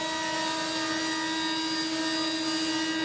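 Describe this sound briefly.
A CNC woodworking machining centre running as it machines wooden stair treads.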